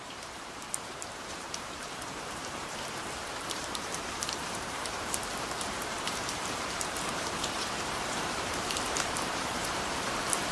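Steady rain fading in and growing gradually louder, with scattered single drops ticking sharply over the hiss. An acoustic guitar comes in right at the end.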